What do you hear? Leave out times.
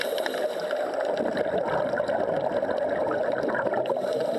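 Underwater sound of scuba divers breathing.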